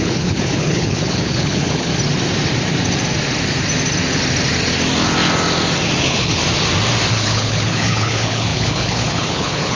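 Motorcycle running on the road with traffic noise and wind on the microphone; an engine note swells and fades about halfway through.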